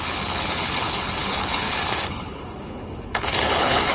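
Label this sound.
welding arc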